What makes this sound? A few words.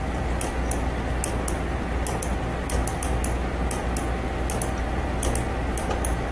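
computer mouse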